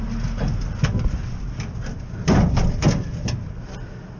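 Metal scrap being shifted in a car's cargo area: a few knocks, then a louder burst of clanking and scraping about two seconds in, over a steady low rumble of road noise.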